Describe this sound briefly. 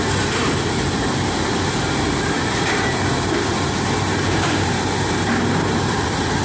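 Meat band saw running with a steady whine.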